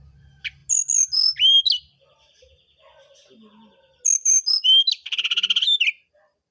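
Brown-chested jungle flycatcher singing: two loud phrases of quick clear whistled notes, each stepping down from very high to lower pitch; the second phrase ends in a short buzzy trill.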